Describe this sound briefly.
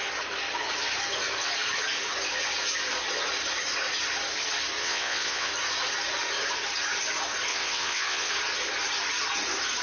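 Steady rush of splashing, bubbling water moving in a fish tank, with a faint steady hum underneath.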